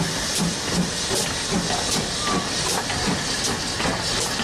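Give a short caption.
GWR Hall class 4-6-0 steam locomotive 4930 'Hagley Hall' starting away with its train.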